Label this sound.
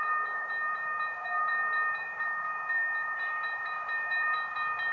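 bell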